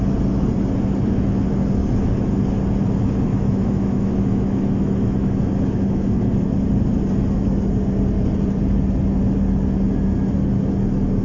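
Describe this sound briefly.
Scania OmniCity city bus heard from inside the cabin while driving, its engine and drivetrain holding a steady hum over a low rumble.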